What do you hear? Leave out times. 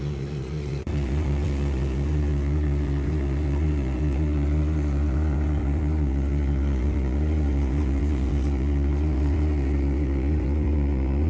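Boat engine running steadily as a boat motors past on the water.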